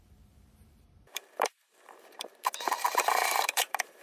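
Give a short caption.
Handling sounds at a sewing machine.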